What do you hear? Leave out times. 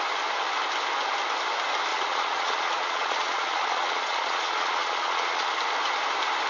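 Steady rainfall, an even unbroken hiss.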